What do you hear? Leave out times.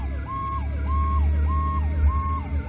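Fire rescue truck's sirens while it is under way.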